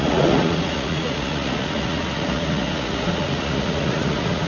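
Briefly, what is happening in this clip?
Keikyu electric train running at speed, heard from inside its rear cab.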